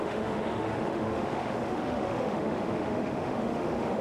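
Rescue helicopter hovering close overhead: steady, loud rotor and engine noise with rotor downwash.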